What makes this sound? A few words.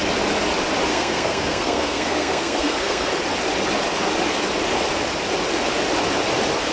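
river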